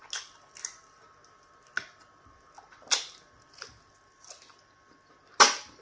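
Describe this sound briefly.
Close-miked eating of pounded yam fufu dipped in slimy okra stew by hand: irregular wet mouth clicks, lip smacks and chewing, with a few louder smacks.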